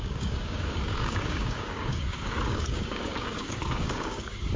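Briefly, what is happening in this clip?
Mountain bike riding fast down a dirt trail: wind buffeting the microphone over the rumble of the tyres, with many small knocks and rattles from the bike over rough ground.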